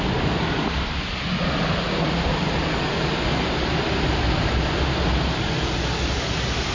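Waterfall rushing steadily, a continuous roar of falling water with a low rumble underneath.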